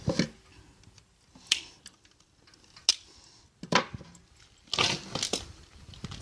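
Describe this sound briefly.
Hoof trimming shears clipping through a goat's hoof wall.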